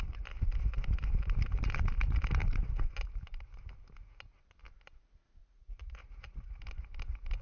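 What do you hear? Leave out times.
Rapid rhythmic thumping and clicking from a GoPro camera strapped to a running miniature schnauzer's harness, jolting with each stride.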